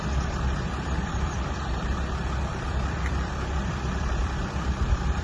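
A car engine idling steadily, heard as a low hum.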